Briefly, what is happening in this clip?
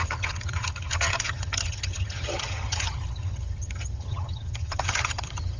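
Shallow rock-pool water trickling and splashing as a hand scrabbles under a rock after a crab, with many small clicks and scrapes against stone and shells.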